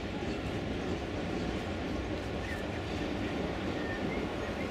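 Steady hubbub of a large, busy exhibition hall: a continuous low din of crowd and room noise, with faint scattered higher sounds.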